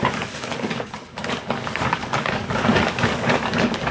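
Gift wrapping paper and tissue paper rustling and tearing as a present is unwrapped by hand: a dense, irregular run of crinkles and rips.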